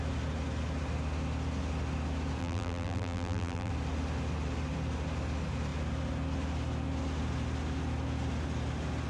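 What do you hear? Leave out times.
Farm tractor's diesel engine running loud and steady at constant speed, with no change in pitch or level.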